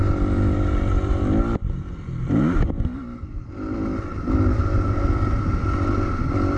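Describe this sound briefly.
Motocross dirt bike engine revving up and down through the gears as it is ridden around a dirt track, heard from a camera on the bike.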